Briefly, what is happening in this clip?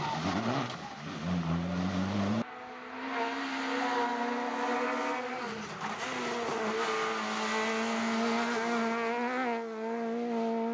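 Rally cars at full throttle on a wet tarmac stage.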